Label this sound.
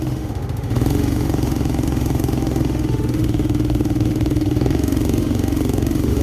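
quad bike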